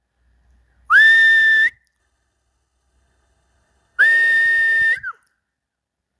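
Shepherd whistling to drive the flock on: two long whistles about three seconds apart, each sliding up briefly and then holding one steady high tone.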